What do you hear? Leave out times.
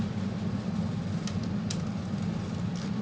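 Steady low background hum.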